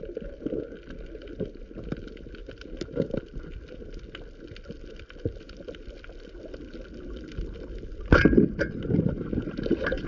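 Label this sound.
water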